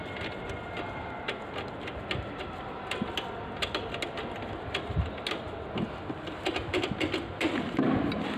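Irregular sharp clicks and taps of metal parts and tools being handled at a motorcycle's rear axle and chain adjuster, coming thicker in the second half.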